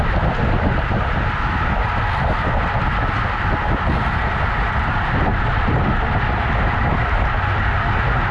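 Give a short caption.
Steady wind rush over the microphone of a camera on a road bike ridden at race speed, with a constant rolling rumble of road noise underneath.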